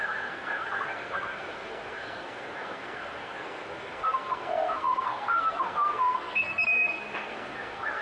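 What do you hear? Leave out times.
Wild forest birds calling in mountain ash forest.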